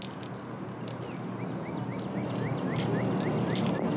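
Outdoor golf-course ambience while a tee shot is in flight: a low steady rumble that slowly grows louder, with a bird chirping repeatedly from about a second in, in short rising chirps about three times a second.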